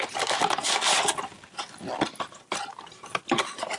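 Cardboard Magic: The Gathering booster boxes being handled and opened by hand: a busy run of rustling, scraping and light irregular knocks and taps of cardboard.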